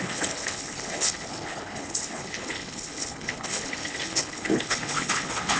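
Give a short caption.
Eggs frying in oil in a pan: a steady high sizzling hiss with scattered pops and crackles.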